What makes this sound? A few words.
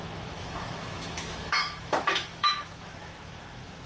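kitchen utensils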